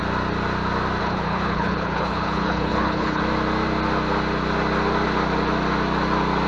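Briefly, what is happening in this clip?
Petrol engine of a Ruris 731K motor hoe running steadily as it tills soil.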